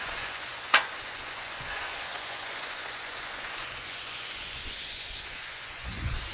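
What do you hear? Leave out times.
Beef burger patties and bacon sizzling on a Blackstone flat-top griddle, a steady frying hiss.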